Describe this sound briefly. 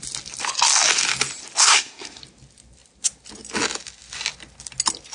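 Crunching and chewing of crispy fried chicken, heard close up.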